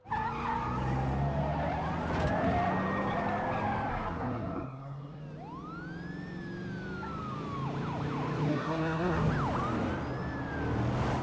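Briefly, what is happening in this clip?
Police car sirens wailing, rising and falling over and over, with car engines running hard in a high-speed chase.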